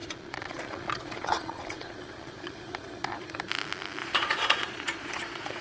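Burning charcoal crackling in a metal fire bowl: scattered small pops and ticks, growing busier and louder in the second half.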